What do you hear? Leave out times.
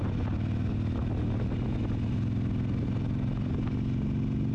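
Kawasaki Ninja 400's parallel-twin engine running under way, loud and steady over a low rush.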